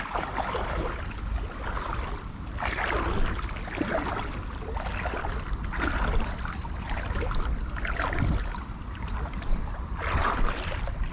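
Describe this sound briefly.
Shallow river water sloshing and swishing around wading legs, with wind rumbling on the microphone and a few short louder thumps.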